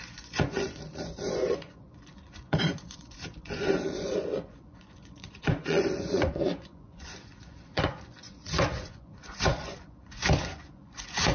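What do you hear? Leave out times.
Chef's knife chopping garlic cloves and small green onions (jjokpa) on a cutting board, each cut ending in a sharp knock of the blade on the board.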